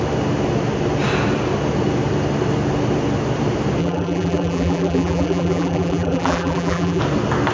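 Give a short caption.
Table tennis rally.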